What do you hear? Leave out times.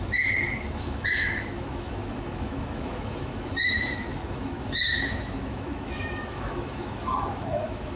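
Baby monkey giving short, high squeaks.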